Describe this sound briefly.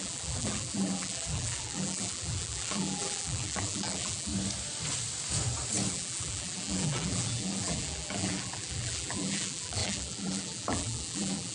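Wooden spatula repeatedly scraping and turning flaked milkfish sisig in a hot metal wok, with a steady sizzle of frying underneath.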